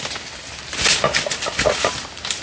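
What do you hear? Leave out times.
Footsteps crunching and rustling through dry leaf litter, twigs and undergrowth, an irregular series of steps with a few sharper snaps.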